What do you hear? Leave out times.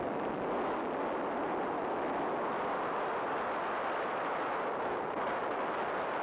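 Steady loud rush of wind on the microphone, mixed with the roar of inline skate wheels rolling on asphalt at high speed.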